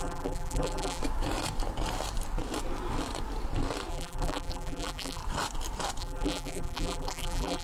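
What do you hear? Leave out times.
Biting and chewing frozen matcha ice: a dense, irregular run of sharp crunches and crackles as teeth break and grind the ice.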